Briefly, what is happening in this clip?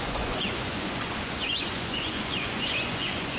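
Steady rush of a flowing trout stream.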